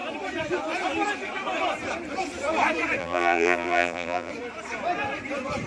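A crowd of men talking at once, many overlapping voices with no single speaker standing out.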